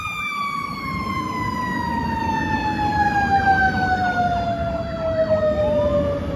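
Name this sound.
fire engine siren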